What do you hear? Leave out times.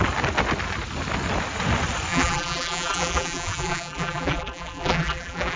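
Wind buffeting the microphone in uneven gusts over a low rumble.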